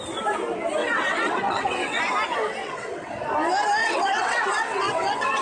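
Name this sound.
crowd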